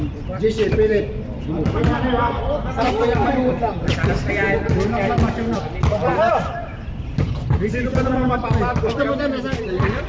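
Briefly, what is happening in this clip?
Basketball bouncing on a hard outdoor court, a string of irregularly spaced thuds as it is dribbled and passed in play, with players calling out over it.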